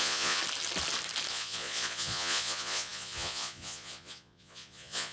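Thin plastic packaging of a diamond painting kit crinkling and rustling as it is handled. The crackling is densest for the first three seconds or so, then thins to scattered crackles.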